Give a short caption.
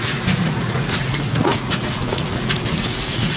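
Sandpaper being rubbed by hand over a wet, primed car bonnet, a run of light scratchy strokes over a steady low hum.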